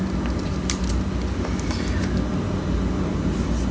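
A few faint clicks and light handling rustle from hands gripping and turning a Sony a6600 camera body with its lens, over a steady low hum.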